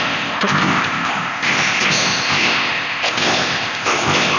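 Basketball and players' sneakers thudding on a hardwood gym floor in a pickup game: about five irregular thuds that echo in the hall.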